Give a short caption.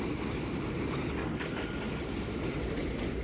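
New York City Subway train running through an elevated station, its wheels rumbling steadily on the rails.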